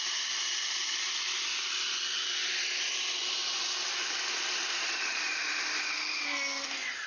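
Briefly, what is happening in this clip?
Suction fan of a small wall-climbing robot running at high speed, a steady jet-like whine.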